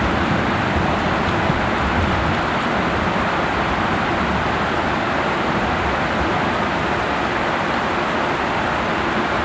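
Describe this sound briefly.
Heavy rain falling steadily onto standing floodwater, an even hiss of drops on water.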